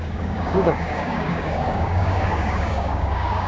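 A steady low rumble with a brief voice about half a second in.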